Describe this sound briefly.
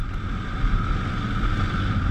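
Onboard sound of a dirt bike's engine running steadily under way over rough ground, with wind noise on the microphone.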